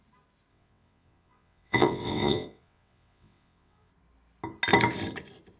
Pots 5-shoved dry
Set of 5 crockery planter pots shoved along cement. Dry recording. Foley uses.
dry, garden, crockery, foley, pots, crash